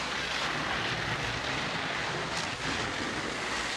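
Fire hose streams spraying water into a burning building: a loud, steady hiss and rush of water, with a low rumble underneath.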